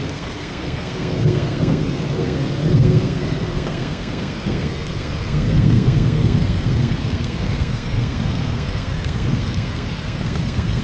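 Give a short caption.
Heavy rain pouring steadily onto a paved street.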